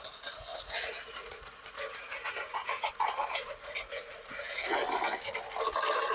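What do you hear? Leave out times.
Motorised coin hopper of a coin counter paying out coins: a quick, uneven stream of metallic clinks and rattles as the coins are ejected and drop.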